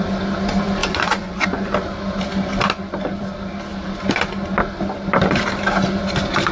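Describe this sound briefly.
Irregular clicks and knocks of small hard objects being handled, over a steady low machine hum.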